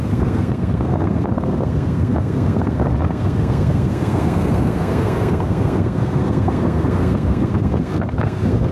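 Wind buffeting the microphone of a small camera clamped to the outside of a moving car: a steady low rumble with constant crackles, over the car's road noise.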